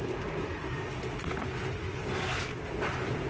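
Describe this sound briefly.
Steady low hum of shop background noise.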